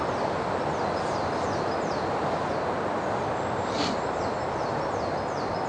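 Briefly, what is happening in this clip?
Woodland dawn ambience.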